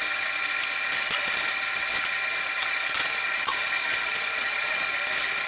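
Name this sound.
food handling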